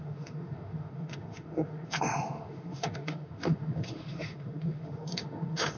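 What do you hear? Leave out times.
Trading cards being slid into plastic card sleeves and handled: scattered light clicks, taps and a brief plastic rustle over a low steady hum.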